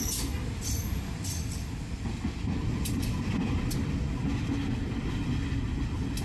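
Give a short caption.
KAI diesel-electric locomotive running as it approaches and passes, with engine and wheel noise on the rails.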